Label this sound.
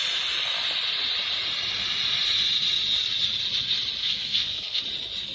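steam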